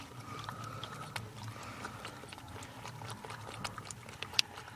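Pet raccoon drinking water: a run of small, irregularly spaced clicks and smacks, with one sharper click about four and a half seconds in.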